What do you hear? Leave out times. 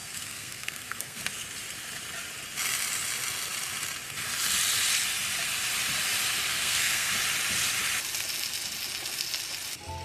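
Chicken breast and vegetables sizzling on a hot cast-iron grill pan, a steady hiss.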